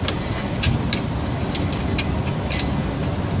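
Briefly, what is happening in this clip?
Irregular metallic clicks and clinks of hand tools and hose clamps being worked on a rubber fuel line, with a couple of brief high squeaks.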